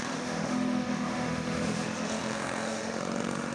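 Go-kart engines running at racing speed, their pitch rising and falling slightly as the karts go around the track.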